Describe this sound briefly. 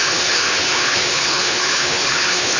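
Tormach PCNC 1100 CNC mill's end mill cutting the metal block, under a steady hiss of spray from the coolant nozzles.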